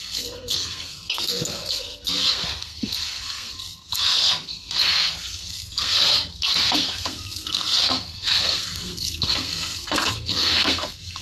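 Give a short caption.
A hand mixing crumbly mawa (khoya) and powdered sugar (boora) in a metal vessel.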